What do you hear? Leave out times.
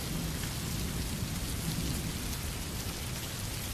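Steady rain from a rain-and-thunder ambience track, with low rolls of thunder swelling up several times.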